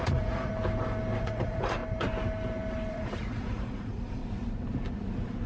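Recline mechanism of a 4-in-1 child car seat being worked as the seat is tilted back: a few plastic clicks and knocks, the loudest about one and a half seconds in. Under it, a low steady hum and a faint steady tone that stops about three seconds in.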